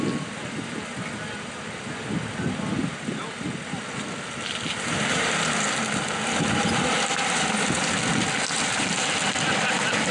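An SUV's engine and tyres on wet pavement as it drives up and pulls alongside, growing louder about halfway through, with wind buffeting the microphone.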